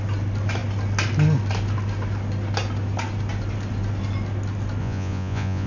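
A few scattered light clicks and taps of tableware, over a steady low hum.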